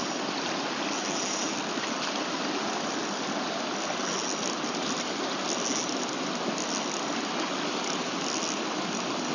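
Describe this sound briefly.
Creek water rushing steadily over shallow riffles.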